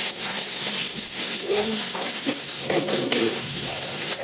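Sliced shallots, garlic and onion sizzling in hot oil in a wok, stirred around with a spatula.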